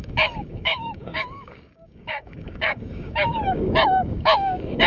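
Small dog yipping excitedly in quick, high, shrill yelps, about two to three a second, with a short pause about two seconds in, over a steady low rumble.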